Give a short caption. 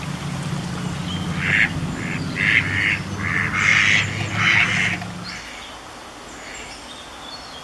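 Ducks quacking.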